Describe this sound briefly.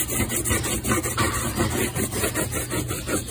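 White wax crayon rubbing on watercolour paper in short, irregular strokes.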